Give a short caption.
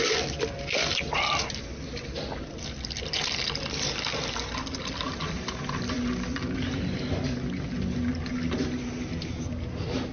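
Iced tea pouring from a BUNN iced tea dispenser's spigot into a paper cup.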